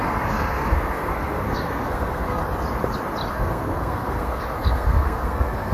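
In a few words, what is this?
train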